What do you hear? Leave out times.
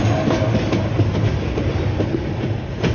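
Freight train's flat wagons rolling past, steel wheels clattering on the rails with scattered sharp clicks.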